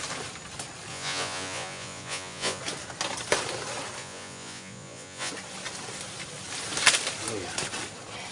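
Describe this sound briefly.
Footsteps crunching through dry leaf litter and the crackle and scrape of bodies pushing through dry palmetto fronds, in irregular rustles and snaps.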